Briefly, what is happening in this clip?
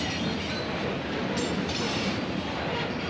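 A freight train's cars rolling past, with the steady rumble and clatter of steel wheels on the rails and brief high squeals from the wheels now and then.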